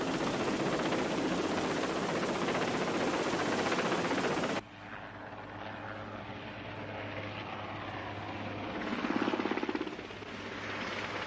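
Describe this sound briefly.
Helicopter running: loud, steady rotor and engine noise.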